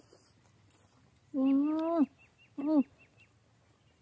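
An animal calling twice, a drawn-out call about one and a half seconds in, then a short one.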